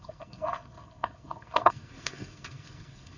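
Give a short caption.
A dog eating from a bowl.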